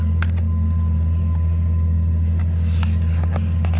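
A steady low engine-like hum that holds level throughout, with a few faint clicks and a brief rustle about three seconds in.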